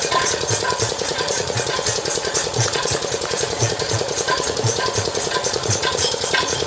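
Folk instrumental accompaniment: a dholak and small hand cymbals beating a fast, even rhythm over a held harmonium note.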